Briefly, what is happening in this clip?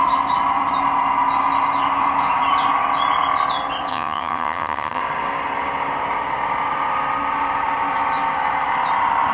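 Sound decoder of an H0 Roco VT 798 railbus model playing a diesel railbus engine running, through the model's small onboard speaker.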